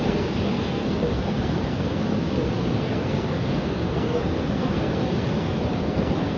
Inverno - Paradela, Salto de Castro Mapa Sonoro do rio Douro Winter soundscape in Paradela, Portugal Douro River Sound Map